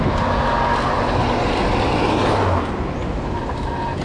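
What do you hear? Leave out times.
Road traffic noise while riding an electric scooter along the road, over a steady low rumble.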